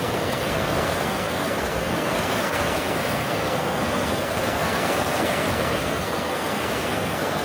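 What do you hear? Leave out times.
Fast river water rushing steadily over rocky rapids, a constant even rush with no breaks.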